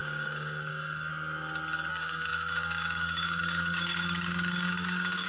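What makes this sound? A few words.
stepper motor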